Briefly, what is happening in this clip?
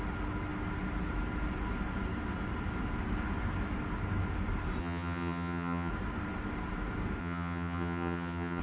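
Steady low hum and hiss with a few faint constant whining tones running evenly throughout, the background noise of a home recording setup.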